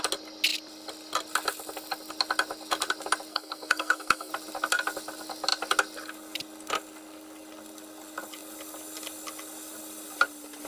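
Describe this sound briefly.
Prawns sizzling and crackling in hot oil in a frying pan, with a wooden spatula stirring and scraping against the pan, over a steady low hum.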